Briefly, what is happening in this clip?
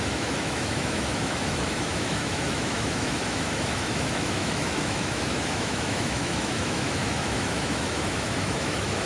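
River rapids and a small waterfall rushing over rocks: a steady, even hiss of white water with no breaks.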